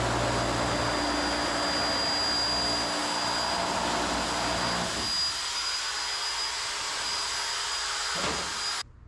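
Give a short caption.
Small handheld electric sheet-metal shear running and cutting through a sheet of thin metal.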